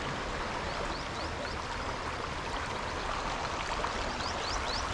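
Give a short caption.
Shallow river running over stones and gravel: a steady rushing flow with bright trickling and splashing.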